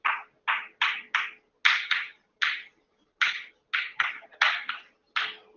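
Chalk being written on a blackboard in capital letters: about a dozen short strokes in quick, uneven succession, one per stroke of each letter. A faint steady hum runs underneath.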